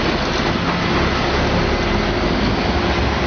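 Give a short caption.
Heavy diesel machinery, a truck and a container reach stacker, running steadily.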